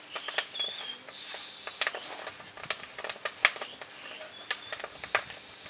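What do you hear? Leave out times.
Irregular sharp clicks and crackles throughout, with a bird calling briefly several times.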